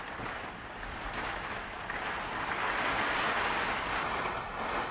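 Steady hiss of rain falling, with a few faint drip ticks, swelling louder for about two seconds in the middle.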